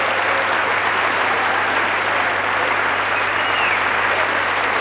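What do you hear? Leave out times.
Theatre audience applauding, a steady dense wash of clapping.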